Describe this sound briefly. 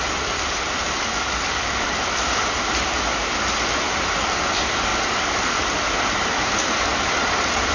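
Heavy rain falling steadily, an even hiss over a low rumble, with a couple of sharp ticks from drops.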